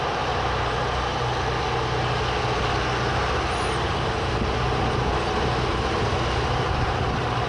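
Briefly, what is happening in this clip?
Three diesel-electric locomotives, X class X44 leading with P class P20 and P22, working at high power to restart a heavy freight train on a 1 in 78 grade.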